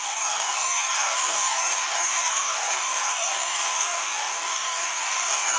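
Steady crackling, fizzing noise of aquarium water churned by hands and air bubbles rising in a glass tank.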